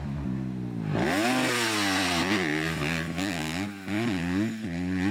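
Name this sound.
dirt bike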